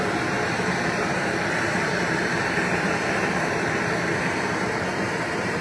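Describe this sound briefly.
Long-wand propane torch burning with a steady rushing roar as its flame jet sears steaks on a grill.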